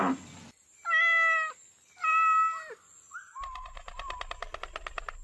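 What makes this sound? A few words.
animals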